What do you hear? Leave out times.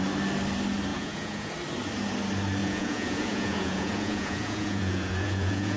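Corded Shark upright vacuum cleaner running steadily on thick carpet, a continuous rushing noise with a high whine that wavers slightly in pitch. Three short knocks break through.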